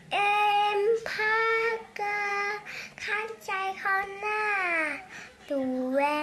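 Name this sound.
child singing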